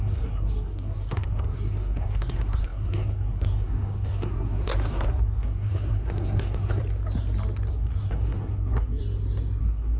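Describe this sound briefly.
Kangal dogs chewing and moving about, with faint scattered rustles over a steady low hum.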